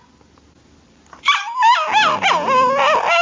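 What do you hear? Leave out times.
Cavalier King Charles spaniel vocalizing in whining calls that swoop up and down in pitch.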